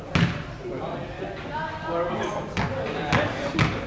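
Basketball bouncing on a sports-hall floor: one loud bounce about a third of a second in, then three bounces about half a second apart near the end.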